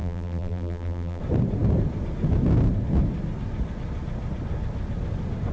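Thunder rumbling, loud and low, swelling about one and a half to three seconds in, then cut off suddenly at the end.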